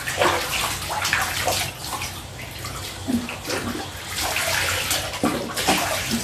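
Water splashing and sloshing in a plastic basin as a wet cat is bathed, in irregular splashes.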